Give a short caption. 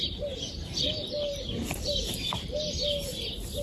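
Garden birds chirping and singing throughout.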